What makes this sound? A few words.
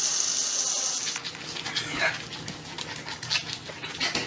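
water tap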